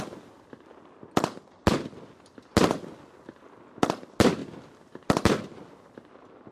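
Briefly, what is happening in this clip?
200-gram consumer firework cake (Memory Fireworks Dakota Walleye) firing shot after shot, each aerial break a loud, sharp report.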